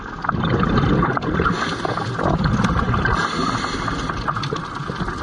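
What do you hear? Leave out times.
Underwater recording through a dive camera's housing.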